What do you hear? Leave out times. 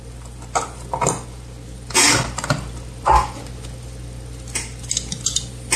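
Small metal clicks and taps from the parts and body of a vintage Ronson gas lighter being fitted together and handled, scattered and irregular.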